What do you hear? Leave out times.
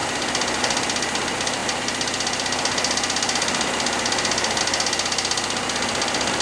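Air-charged alpha-configuration Stirling engine, built from a Chrysler RV2 air-conditioning compressor, running steadily without load, with the hiss of its propane flame burner.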